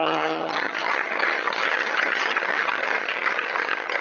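A man's sung Basque verse ends on a held note, and the audience then applauds, with many hands clapping through the rest.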